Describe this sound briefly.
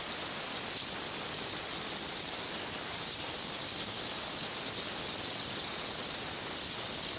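CNC waterjet cutter's high-pressure jet cutting through thick steel plate: a loud, steady, high-pitched hiss.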